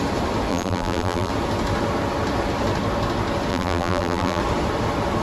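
Steady engine drone and road rumble heard from inside a city transit bus moving at highway speed.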